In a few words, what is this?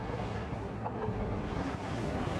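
propeller aircraft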